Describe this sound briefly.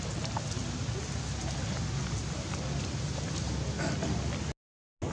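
Outdoor ambience: a steady low rumble with scattered small clicks and faint, distant voices.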